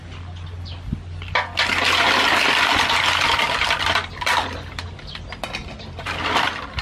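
Green mussel shells tipped from a wicker basket into a metal basin of water: a dense clattering, splashing rush from about one and a half seconds in to about five. Around it, shells clicking against each other and the basin and water sloshing as they are washed by hand.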